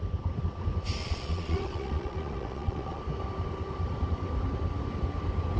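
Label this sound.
train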